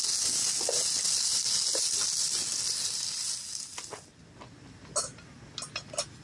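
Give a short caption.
Chicken and sliced onion sizzling in a frying pan, stirred with a wooden spatula, with a few light taps.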